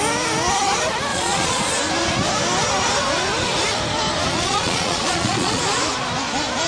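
Several radio-controlled off-road race trucks running on a dirt track, their small motors revving up and down over one another.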